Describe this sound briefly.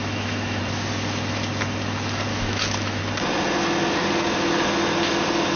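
Banana leaf handled and folded around a fish on a stone countertop, with light rustling and a couple of soft knocks over a steady kitchen hum and hiss.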